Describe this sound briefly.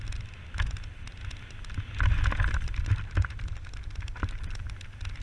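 Mountain bike ridden fast down a dirt trail: tyres running over the ground, with the chain and frame rattling and knocking over roots and bumps, and wind rumbling on the microphone.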